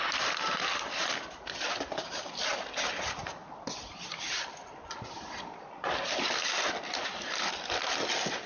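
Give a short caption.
Crumpled brown packing paper rustling and crinkling, and a cardboard box being handled, in irregular bursts as the packing is pulled out.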